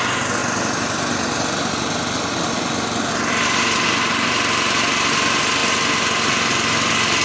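Sugarcane juice crusher's small engine running steadily, with a constant mechanical drone and no change in speed. It cuts off suddenly near the end.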